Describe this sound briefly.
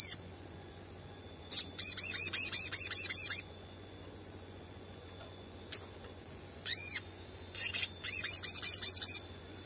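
Olive-backed sunbird singing: a couple of sharp single calls and a short chirp.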